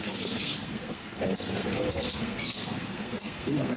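Small birds chirping: a string of short, high, falling chirps, about two a second.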